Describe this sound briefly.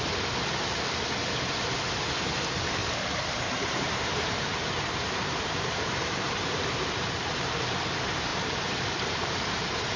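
A steady, even hiss that does not change, like rushing noise, with no distinct events in it.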